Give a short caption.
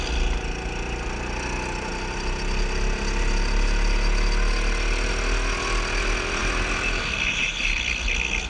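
Go-kart engine running under the rider, its pitch rising and falling over and over as the kart speeds up on the straights and slows for the corners.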